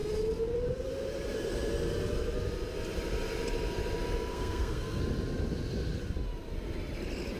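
Electric indoor go-kart motor whining at speed, its pitch sagging in the corners and climbing again as the kart accelerates, over a steady low rumble.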